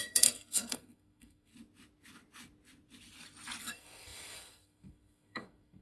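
A thin metal clutch ring clinking and tapping against the steel face of a magnetic chuck. A quick run of sharp clinks comes first, then lighter taps, a short metal-on-metal slide just after three and a half seconds in, and one last clink near the end, over a faint steady hum.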